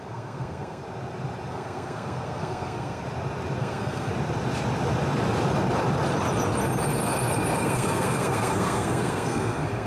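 An articulated tram rolls past close by on street tracks, its wheel-on-rail rumble building to a peak about five and a half to eight and a half seconds in, with a faint high squeal from the wheels, then fading as a car follows behind.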